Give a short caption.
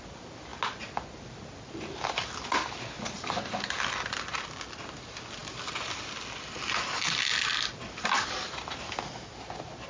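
Plastic cover film on a diamond-painting canvas being peeled back and pressed flat by hand. It is quiet, intermittent crinkling and rustling, with a few sharp crackles and clicks and two longer rustles.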